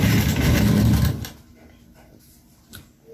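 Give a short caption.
Seiko sewing machine stitching a seam.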